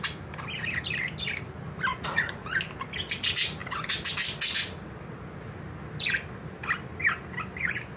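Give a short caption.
Pet budgerigars (parakeets) chirping and chattering in irregular bursts.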